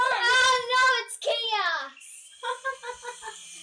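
A boy's voice singing and yelling without words, sliding down in pitch in the middle, then a quick run of short repeated notes near the end.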